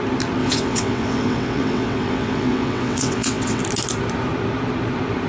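Sharp clicks from a crocodile monitor lizard mouthing a balut egg, its teeth and jaws on the eggshell: a few clicks about a second in, then a quicker cluster around three to four seconds in. A steady low hum runs underneath.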